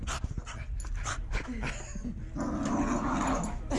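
Cavapoo dog growling playfully while worrying a toy during tug-of-war play, a longer growl building about two and a half seconds in, with scattered short clicks and knocks throughout.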